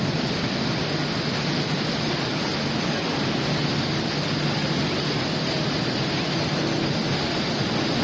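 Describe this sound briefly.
Steady industrial roar of steel mill machinery on a billet cooling bed, an even noise with a low hum under it and no distinct clanks.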